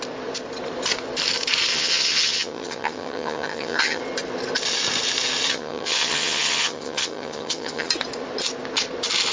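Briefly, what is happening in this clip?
Stick welding on thin sheet steel.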